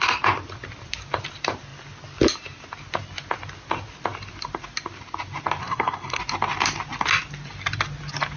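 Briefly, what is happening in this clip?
Screwdriver and fingers working on an electric shower's wiring inside its plastic housing.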